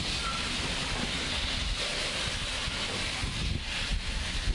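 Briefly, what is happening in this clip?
BR Standard Class 5 steam locomotive 73096 standing with steam hissing steadily and loudly, with wind buffeting the microphone underneath.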